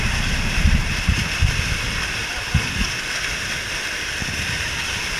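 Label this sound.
rushing water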